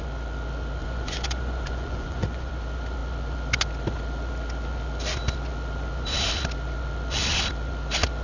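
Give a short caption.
Scattered clicks, taps and scrapes of hinge hardware and screws being handled and fitted on a plywood lid, over a steady low hum.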